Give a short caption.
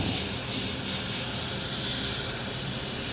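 Airbrush hissing in repeated spurts as the trigger is pressed and released, spraying paint to build up a loose smoke effect.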